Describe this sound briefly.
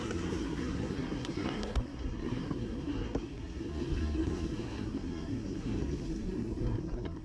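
Airbus A320-212's CFM56 jet engines at take-off power during the take-off roll: a steady low rumble.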